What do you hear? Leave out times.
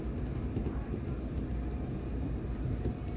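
Interior running noise of a WMATA 2000-series Metrorail car travelling at speed: a steady low rumble of wheels on rail, with a faint steady whine.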